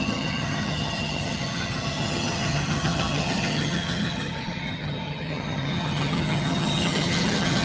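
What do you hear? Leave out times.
Double-stack container well cars of a BNSF freight train rolling past close by: a steady, loud rumble of steel wheels on rail.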